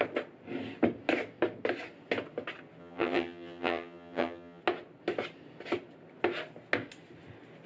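Wooden spatula knocking and scraping against a wooden bowl while thick whipped-topping mixture is stirred, about two or three clacks a second, stopping near the end.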